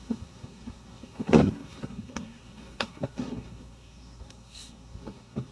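Knocks and bumps on a wooden porch as a large plastic tub is handled: one loud thump about a second in, then several lighter knocks.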